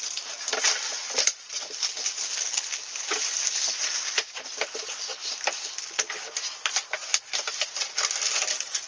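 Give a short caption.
Thin plastic film crinkling and rustling in quick, irregular crackles as the wrapping is peeled off a cup noodle and its packets are pulled out.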